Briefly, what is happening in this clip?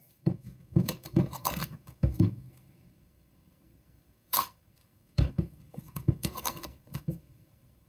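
Sharp mechanical clicks and clacks from a Kiev-4A rangefinder camera body as it is handled and its back comes off. There are about a dozen separate strokes and short clusters.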